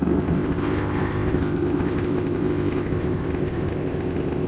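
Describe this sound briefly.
Mini bike engine running hard while racing, heard close up from the bike.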